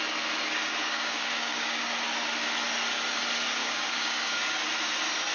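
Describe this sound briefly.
iRobot Roomba 980 robot vacuum running steadily while cleaning along wall edges and corners: an even whir of its suction motor and brushes with a few faint steady tones.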